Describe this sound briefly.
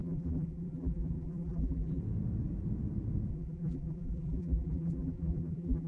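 Steady low rumble inside a jet airliner's cabin on its landing approach: engine and airflow noise, even in level throughout.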